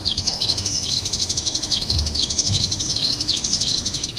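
Rapid, steady, high-pitched chirping of small wild creatures, many chirps a second.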